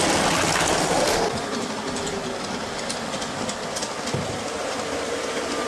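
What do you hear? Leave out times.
Motorized Lego trains running on plastic Lego track: a steady whirring rumble with wheels clicking over the track joints.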